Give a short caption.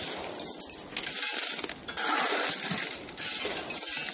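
Shredded aluminium scrap clattering and clinking as a shovel is driven into the pile and its load dropped into a metal tub, several scoops in a row.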